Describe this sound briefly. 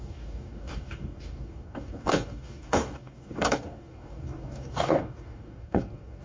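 Plastic clip tabs of a TV's front bezel snapping into place as the frame is pressed down onto the LCD panel.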